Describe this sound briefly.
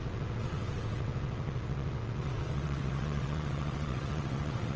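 Light single-engine airplane's piston engine and propeller droning steadily, heard from inside the cockpit.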